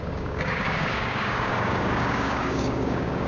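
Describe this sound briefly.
Takeuchi TB2150 excavator's diesel engine running steadily under work.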